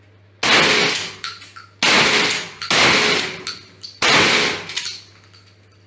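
Pump-action shotgun fired four times in quick succession, roughly a second apart, each shot ringing off the walls of an indoor range.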